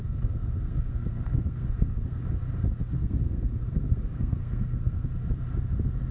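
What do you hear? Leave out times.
Wind buffeting the microphone on a moving Kawasaki Versys 650, a steady low rumble, with the bike's parallel-twin engine running faintly underneath, its pitch drifting slightly with the throttle.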